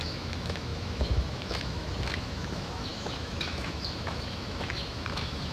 Soundscapes > Urban
050 DMBPARK AMBIENT BIRDS TRAFFIC PEOPLE FARAWAY-FOUNTAIN
birds, park, ambient, traffic, fountain, people